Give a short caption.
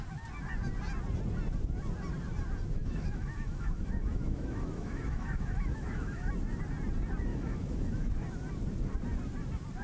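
A large flock of wild geese calling in flight.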